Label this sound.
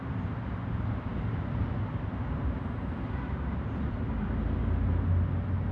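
traffic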